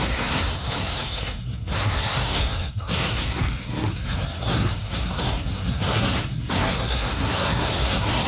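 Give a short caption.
Packaging rustling and crinkling as it is handled by hand, with a few light knocks.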